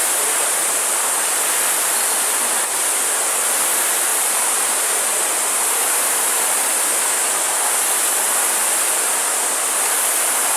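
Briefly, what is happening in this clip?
Many air-braked rowing ergometer flywheels spinning at once, giving a steady, even whooshing rush as the rowers pull through their strokes.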